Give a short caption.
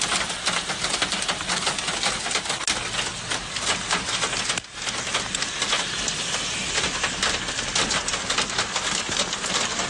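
Heavy rain pouring.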